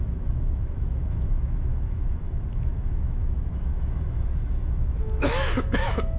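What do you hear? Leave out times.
Steady low rumble of a Laos–China Railway electric multiple-unit train running, heard from inside the passenger carriage, with faint clicks now and then.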